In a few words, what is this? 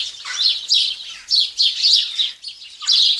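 songbird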